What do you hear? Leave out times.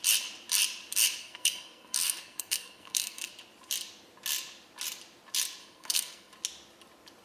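Hand ratchet tightening the bolts that join a brake caliper to its mounting bracket.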